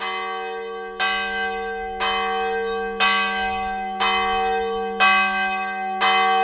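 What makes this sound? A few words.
church bell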